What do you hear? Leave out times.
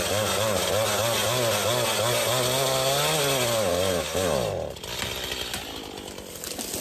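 Gas chainsaw cutting a dead pine trunk, its engine pitch rising and falling under load.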